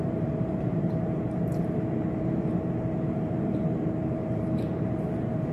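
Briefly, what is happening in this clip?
A steady mechanical hum with two held tones, and a few faint light clicks.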